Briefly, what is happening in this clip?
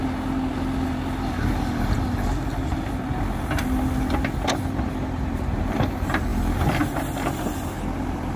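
Manitou backhoe loader's diesel engine running steadily while the backhoe digs sand, with a few sharp knocks from the working arm and bucket.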